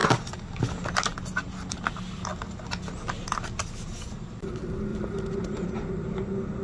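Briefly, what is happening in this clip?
Sharp plastic clicks and knocks as the Dreame V11 cordless vacuum's filter cap is twisted and pressed home on its cyclone housing.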